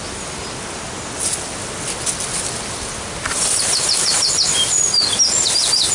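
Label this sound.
bird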